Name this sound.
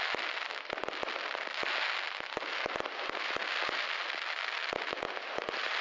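fireworks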